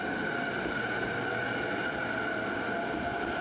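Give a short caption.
JR East E233-7000 series electric train pulling away, its motors whining upward in pitch as it gathers speed.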